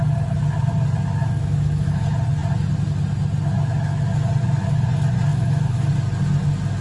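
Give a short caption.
Hotpoint 1012 spin dryer running at speed with a load of nappies: a loud, steady motor hum with a whining overtone.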